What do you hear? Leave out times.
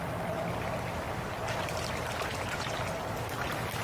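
Creek water flowing steadily.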